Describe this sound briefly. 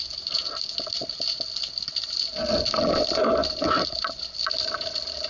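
Underwater sound picked up by a camera on a speargun during a free dive.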